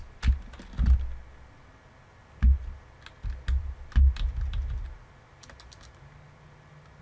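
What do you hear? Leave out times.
Computer keyboard being typed on in short irregular runs, some strokes landing with heavy thuds.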